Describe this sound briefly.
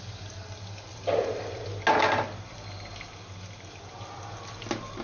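Cumin seeds sizzling in hot mustard oil in a pan.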